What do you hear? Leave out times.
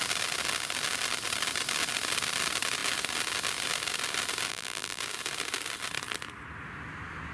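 Two Jorge JF02 category F1 firework fountains, one blue and one red, burning side by side with a steady, loud hiss of spraying sparks.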